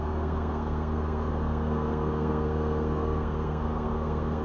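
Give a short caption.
Cessna 172R's four-cylinder Lycoming engine and propeller running steadily at climb power, heard from inside the cabin as a steady drone.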